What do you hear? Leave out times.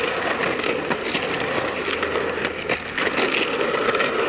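Skateboard wheels rolling over rough asphalt: a steady rolling hiss with frequent small clicks and ticks.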